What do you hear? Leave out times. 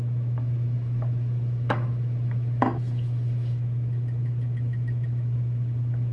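Kitchen clinks.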